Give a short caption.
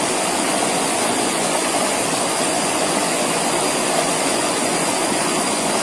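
Steady rush of flowing stream water, an even hiss at a constant level.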